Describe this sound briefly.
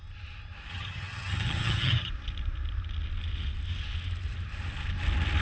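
Wind rushing and buffeting over a paraglider's camera microphone in flight, swelling and fading in waves as the glider swings through wingovers.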